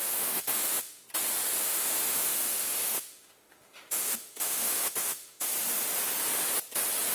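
Gravity-feed paint spray gun on a compressed-air hose hissing in bursts as the trigger is pulled and released: a couple of longer passes of about two seconds, then a run of short stop-start bursts, with a pause of about a second near the middle.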